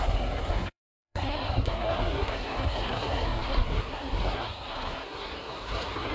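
Tractor wading through floodwater: water churning and splashing around the wheels, with the engine running low underneath. The sound cuts out for about half a second about half a second in.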